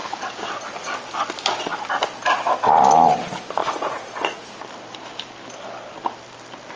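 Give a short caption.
Airedale terrier vocalizing in frustration over another dog's rawhide, a tantrum of short bark-like outbursts.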